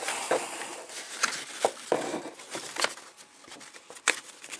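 Balsa sticks and sheets from a model airplane kit being handled in their cardboard box: light rustling with scattered clicks and taps as the wooden pieces knock together, the sharpest a little after four seconds in.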